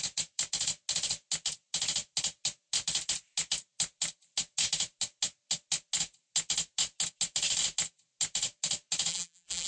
Clicks (Technology)
The clicks originated from a machine at a local grocery store where a device checks the temperature and humidity of fruits and vegetables, thought it was a unique sound that can depict computers crunching numbers.
Recorded with Samsung Galaxy Edge 7 and edited with Cakewalk by Bandlab